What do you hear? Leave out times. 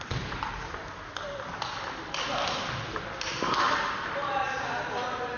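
Table tennis ball clicking sharply off the bats and table during rallies, a string of quick clicks with gaps between points.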